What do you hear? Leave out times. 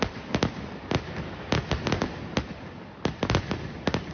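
Aerial fireworks display: shells bursting in rapid, sharp bangs and crackles over a continuous rumble.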